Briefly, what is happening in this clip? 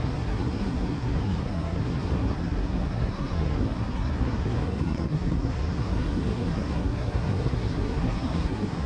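Steady rush of wind buffeting the microphone of a car driving along at road speed, mixed with the low rumble of tyres on asphalt.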